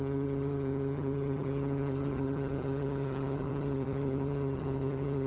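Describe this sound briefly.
Homemade 5-litre V12 engine idling steadily in a land speed car.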